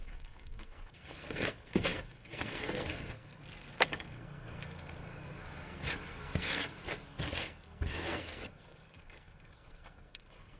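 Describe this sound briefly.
Hands scooping and pressing dry, chaffy potting mix into a plastic pot around a plant's roots.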